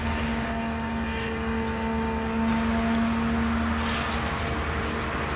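Diesel power unit on the crane's crawler undercarriage running steadily: a low engine drone with a steady whine held over it.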